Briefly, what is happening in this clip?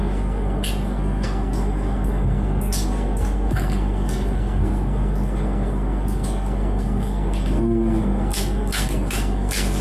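Eating noises at a table: crisp puri shells cracking and being handled, heard as scattered sharp crackles and clicks, over a steady low hum.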